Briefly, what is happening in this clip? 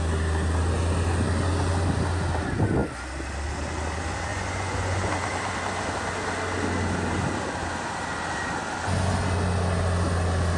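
Heavy diesel engine of earthmoving machinery running with a steady low drone.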